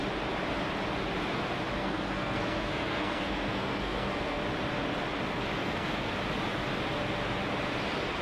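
Continuous snack-frying production line running: a loud, even machinery drone with a few faint steady hum tones underneath.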